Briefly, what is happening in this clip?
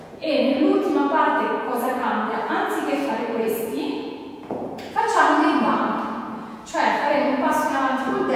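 A woman's voice talking through most of the stretch, over a few thuds of dance steps in boots on a hard floor.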